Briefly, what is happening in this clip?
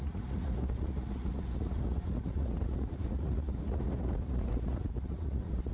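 Wind buffeting the microphone of a camera on a road bike ridden at speed: a loud, steady low rumble that flutters without a break.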